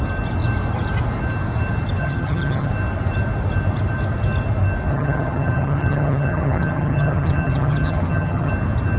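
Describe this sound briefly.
Steady outdoor evening ambience: a constant low rumble under a continuous high insect drone.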